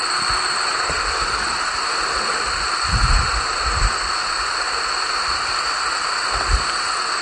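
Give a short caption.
Steady hiss with a few high, even tones, and brief low rumbles now and then.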